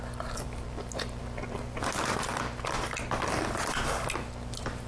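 Close-up chewing of a bite of curry-dipped food, heard as irregular mouth clicks with a busier stretch around two seconds in.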